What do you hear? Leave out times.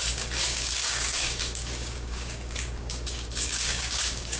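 Foil trading-card packs crinkling and tearing open in the hands.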